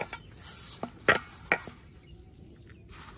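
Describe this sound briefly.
Hands mixing and kneading flour into fishing-bait dough in a stainless steel bowl, with irregular sharp clinks and knocks against the metal bowl throughout.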